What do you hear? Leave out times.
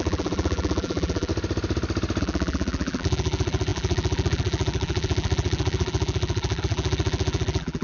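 KTM 690 SMC R single-cylinder engine, breathing through a Tekmo titanium header and Arrow titanium silencer, idles steadily.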